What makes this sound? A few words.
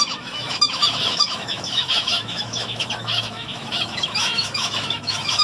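zebra finch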